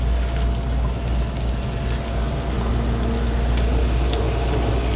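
Chicken, onions and peppers sizzling in pineapple juice in an enameled cast-iron pot while being stirred, with a few light clicks and scrapes of the utensil against the pot, over a steady low hum.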